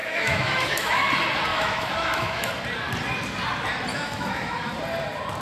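Basketballs bouncing on a gym's hardwood floor, with many children's voices chattering over them.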